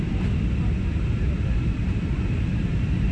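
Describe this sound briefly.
Steady cabin noise inside an Airbus A320-family jet airliner on descent: a deep, even rush of engines and airflow with a faint high whine riding on top.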